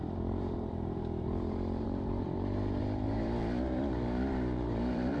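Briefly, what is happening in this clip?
Kawasaki dirt bike engine, heard close up from the rider's camera, revving up and easing off again and again as the bike is ridden through the gears.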